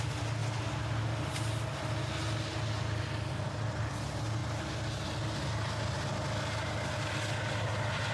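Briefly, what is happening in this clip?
BNSF diesel-electric freight locomotives on a coal train, their engines running with a deep steady throb that grows louder as they come close.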